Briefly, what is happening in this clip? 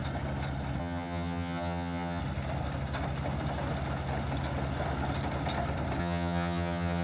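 Kubota DC-35 combine harvester's diesel engine running steadily at high throttle while harvesting rice.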